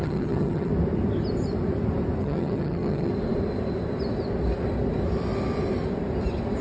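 Steady low wash of sea surf on a beach, with a few short, high bird chirps over it.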